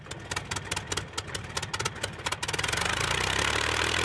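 Piston aircraft engine sputtering into life with a rapid, irregular run of pops, then catching and running steadily from almost two and a half seconds in.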